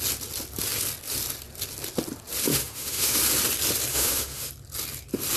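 Thin clear plastic bag crinkling and rustling as hands pull it open around a cardboard box, in irregular crackles with a sharper crinkle about two and a half seconds in.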